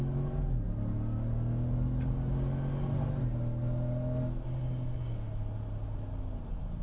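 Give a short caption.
Callaway-supercharged V8 in a GMC Yukon Denali accelerating hard through its 10-speed automatic, heard from inside the cabin. Its pitch climbs.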